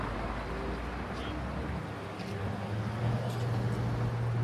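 Street traffic: a vehicle engine running with a steady low hum that shifts up in pitch about two seconds in and grows louder toward the end.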